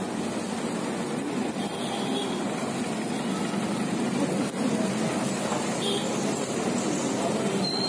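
Steady sizzle and burner roar of a flat iron street-food griddle heated by open flames, with egg and shredded parotta frying on the hot plate.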